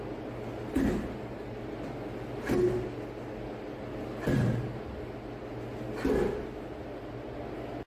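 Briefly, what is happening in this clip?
A leather heavy punching bag taking kicks.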